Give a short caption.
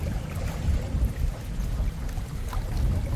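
Wind buffeting the microphone, a continuous low rumble that swells and dips, with a few faint ticks from hands packing bran groundbait onto a fishing feeder.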